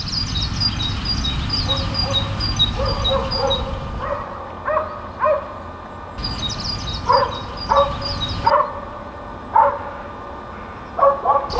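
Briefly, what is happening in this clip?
A dog barking in short runs of yaps, heard several times over birds chirping in a quick, even series, with a low background rumble.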